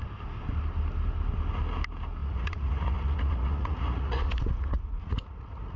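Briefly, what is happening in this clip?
Small fishing boat under way: a steady low engine and wind rumble on the microphone, with frequent sharp knocks.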